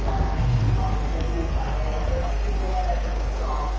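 Background talk, a person's voice speaking in the distance, over a steady low rumble.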